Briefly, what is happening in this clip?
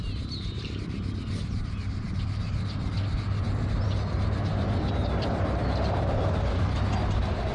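Hand sanding of a shepherd's horn stick with sandpaper.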